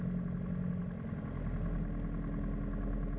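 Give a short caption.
Piper PA-28-161 Warrior's four-cylinder Lycoming engine and propeller running at low taxi power, heard inside the cabin, the engine note shifting a little in pitch with the throttle.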